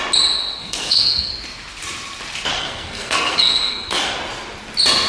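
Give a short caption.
Badminton rally.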